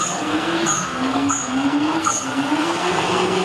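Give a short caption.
V8 muscle car doing a burnout: the engine's pitch swells up and down in quick repeated pulses over screeching, spinning tyres.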